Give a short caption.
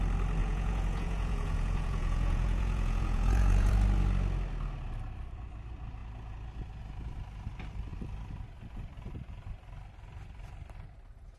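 JCB backhoe loader's diesel engine running hard under load while working the front loader bucket, revving up in long spells and dropping back toward idle in between.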